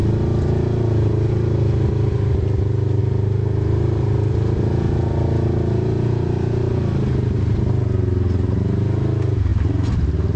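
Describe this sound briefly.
Kawasaki KRX side-by-side's engine running steadily at low revs while crawling over a rocky trail, its pitch rising and falling a little as the throttle changes.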